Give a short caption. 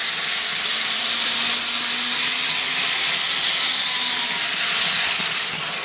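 Bachmann HO scale model train, a Canadian National diesel locomotive pulling freight cars, running fast around an oval of track: a steady whir of the small electric motor and wheels on the rails.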